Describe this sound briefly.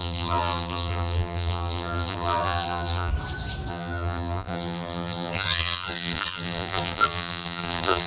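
A cleaver chopping garlic on a wooden chopping board.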